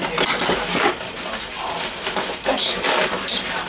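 A few short clicks and taps with light rustling as a box cutter is closed and the cardboard tube packaging is handled.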